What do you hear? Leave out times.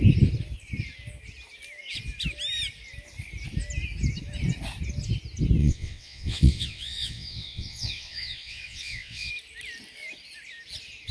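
Small birds chirping and calling busily in the background, many short rising-and-falling notes. Uneven low rumbling comes and goes beneath them.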